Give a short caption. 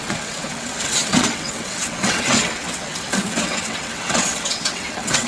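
Very long freight train of container wagons rolling past, its wheels clattering steadily over rail joints with a rapid string of clicks and knocks.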